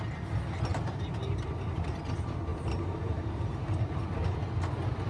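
Jung Max circus train kiddie ride running: a steady low rumble of the cars rolling along the track, with a few faint clicks.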